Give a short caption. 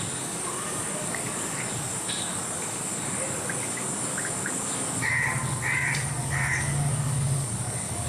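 Rural outdoor ambience.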